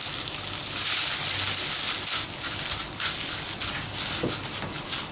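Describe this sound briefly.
Wet squelching and crackling of orange pulp being squeezed by hand in plastic disposable gloves in a stainless steel bowl, coming in surges. Later it goes quieter, with a few sharp clicks.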